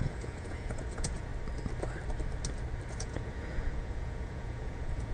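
Computer keyboard being typed on: faint, irregular keystroke clicks as a short phrase is entered.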